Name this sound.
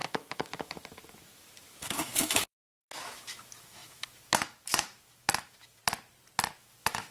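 horse hooves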